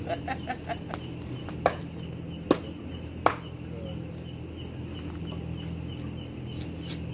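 Crickets chirping steadily at night. Over them come a quick run of light clicks, then three sharp knocks a little under a second apart.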